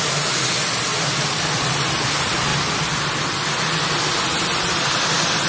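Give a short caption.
A row of confetti blower machines running together: a loud, steady rush of air with a constant motor hum underneath.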